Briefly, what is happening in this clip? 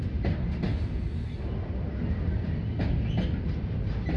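Loaded container flat wagons of a freight train rolling past close by: a steady heavy rumble with the wheels clacking over rail joints.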